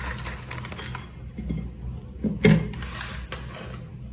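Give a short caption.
A plastic ramyun packet crinkling in short bursts as it is handled.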